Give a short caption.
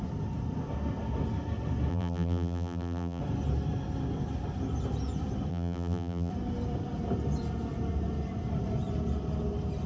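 Kawasaki C151 MRT train running on the line, with continuous wheel-on-rail rolling noise and a motor whine whose pitch glides up and down as the train changes speed.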